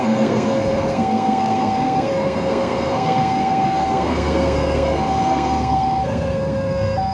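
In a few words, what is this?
level crossing alarm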